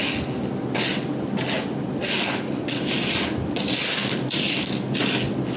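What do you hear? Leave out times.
Small hard LEGO pieces clicking and clattering as a hand sorts through loose bricks. The clicks come in irregular clusters.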